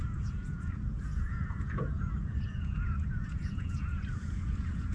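A flock of birds calling continuously, many short overlapping calls at once, over a steady low rumble.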